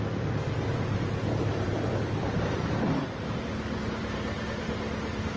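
Industrial drum wood chipper running, a loud, dense mechanical noise with a low hum that starts abruptly. About halfway through it eases slightly and a steadier hum comes in.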